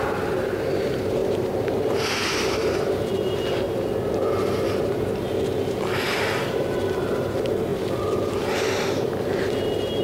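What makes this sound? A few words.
breathing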